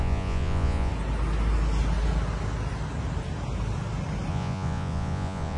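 Steady low rumble of road traffic, with no distinct passing vehicle or other event standing out.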